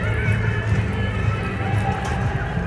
ambience above the tempelhof harbour. the area on this Saturday afternoon was dedicated to shopping and leisure activity
(SD702, DPA4060)
Berlin, Germany, 6 September 2014, ~16:00